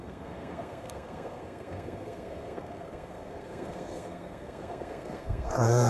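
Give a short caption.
Steady rushing of fast-moving floodwater.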